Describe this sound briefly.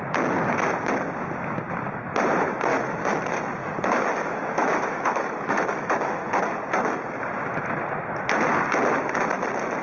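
Trabucs, Catalan black-powder blunderbusses, fired by a group in a ragged continuous volley.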